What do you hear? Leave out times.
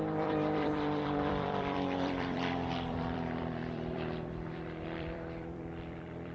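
Reynolds Wildcat Special aerobatic biplane's piston engine and propeller during an aerobatic display.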